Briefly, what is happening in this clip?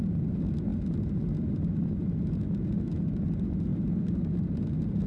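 Cabin noise of a Boeing 737 airliner.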